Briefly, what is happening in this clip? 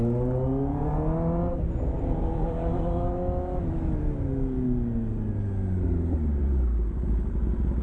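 Kawasaki ZX-10R's inline-four engine under way.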